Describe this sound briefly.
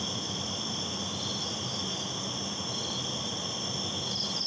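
Night chorus of crickets and other insects: several steady, high-pitched trills overlapping without a break.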